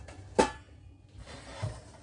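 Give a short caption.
Metal cookware clanking.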